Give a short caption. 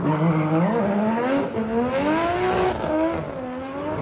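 Sports car engine revving hard, its pitch rising and falling again and again as the car spins donuts, with the rear tyres squealing and skidding on the asphalt in a burnout.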